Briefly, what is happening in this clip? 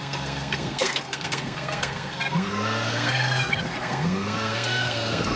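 Forklift engine running at raised revs as it hoists a truck engine and gearbox on chains.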